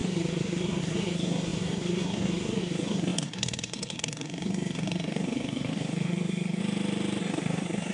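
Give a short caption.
1980 Montgomery Ward lawn tractor's 10 hp Briggs & Stratton single-cylinder engine running steadily as the tractor is driven across the lawn.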